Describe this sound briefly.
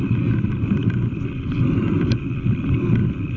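Steady wind rush and low rumble on the microphone of a mountain bike riding a dirt singletrack, with faint scattered ticks.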